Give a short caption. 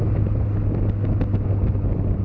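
Nissan Note Nismo S (E12) with a Kakimoto Class KR sport muffler, heard right at the tailpipe while driving.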